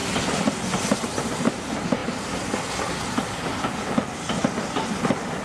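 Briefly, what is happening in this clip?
BR Standard Class 2MT 2-6-0 steam locomotive passing with a train of coaches.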